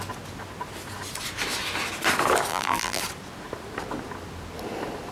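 Paper pages of an instruction booklet rustling as they are turned, starting about one and a half seconds in and lasting under two seconds, with two sharper crinkles in it.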